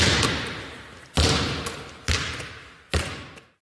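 A basketball bouncing four times on a hard court, each bounce echoing before the next, with the bounces coming a little closer together.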